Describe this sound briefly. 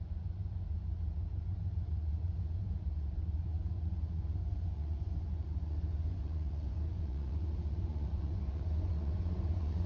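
Diesel locomotives of an approaching CSX freight train, an ES44AH leading an SD40-3: a steady low engine drone that grows gradually louder as the train draws closer.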